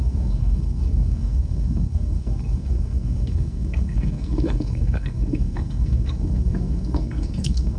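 A man chewing a mouthful of food with faint, wet mouth clicks, over a steady low rumble in a closed car cabin.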